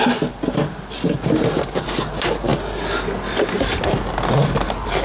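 Loose electrical cables being handled and pulled out along a van's stripped floor: irregular rustling and scraping with a few sharp clicks, the sharpest about two and a half seconds in.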